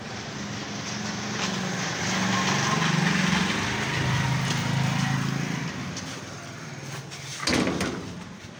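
A motor vehicle's engine running low and steady, growing louder and then fading as it passes. About three-quarters of the way through, a sudden loud sound falls sharply in pitch.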